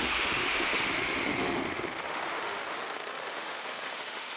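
Aerial fireworks barrage: a dense run of rapid bursts and crackling that dies down after about two seconds to a fading crackle.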